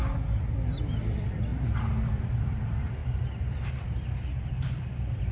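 Steady low wind rumble on a phone microphone, with two sharp clicks about three and a half and four and a half seconds in.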